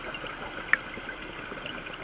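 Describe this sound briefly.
Underwater sound picked up by a diver's camera: a steady hiss and crackle of the water.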